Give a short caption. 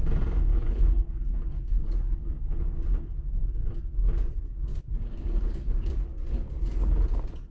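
Cabin noise inside an electric minibus driving over cobblestones: a steady low tyre rumble, with frequent rattles and creaks from the bodywork.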